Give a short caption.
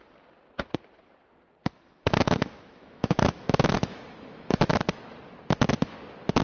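Aerial fireworks display.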